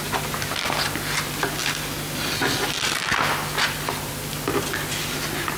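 Loose sheets of paper rustling as they are handled and turned at a lectern microphone, in short irregular bursts, loudest about halfway through, over a faint steady hum.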